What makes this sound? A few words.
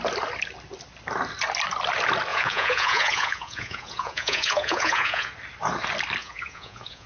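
water splashing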